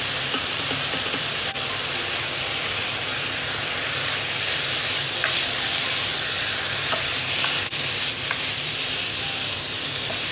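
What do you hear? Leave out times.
Diced chicken breast sizzling in hot oil in a nonstick wok with onions and curry leaves, a steady hiss, while a spatula stirs and turns the pieces, with a few sharp clicks of the spatula on the pan.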